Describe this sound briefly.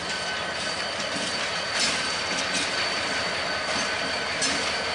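BNSF diesel locomotives rolling slowly past, their wheels squealing steadily on the rails over the rumble of the wheels and engines.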